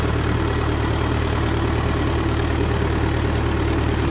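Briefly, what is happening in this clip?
Farm tractor's diesel engine running steadily, a constant low drone heard close up.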